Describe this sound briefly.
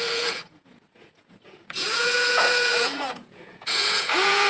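Electric gear motors of a WLtoys 16800 RC toy excavator whining in short bursts, starting and stopping over and over as the boom, arm and bucket move.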